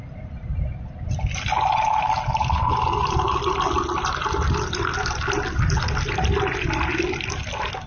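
Juice being poured into a glass over ice cubes: a steady splashing, gurgling pour that starts about one and a half seconds in and stops just before the end, its pitch rising slightly as the glass fills.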